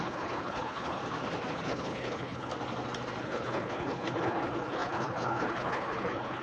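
Busy fish market din: a steady mechanical hum under constant clatter and small knocks.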